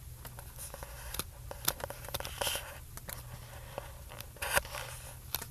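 Actively fermenting beer in a glass carboy: faint scattered ticks and two brief bubbling gurgles over a low steady hum.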